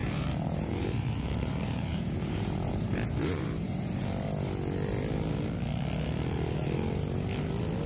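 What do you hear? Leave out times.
Motocross dirt bikes revving hard as they ride past close by one after another, their engine notes rising and falling in pitch as each one comes and goes.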